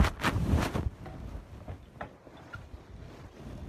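Cloth rubbing and rustling against the phone's microphone as the phone is tucked into clothing. It is loud and scraping for about the first second, then quieter and muffled.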